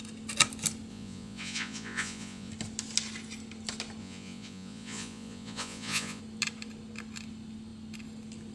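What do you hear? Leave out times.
Irregular small clicks and light plastic rattles of a USB cable being handled and its plugs pushed into the ports of a USB cable tester, over a steady low hum.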